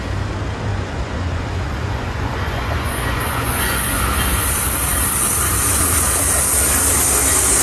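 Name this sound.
train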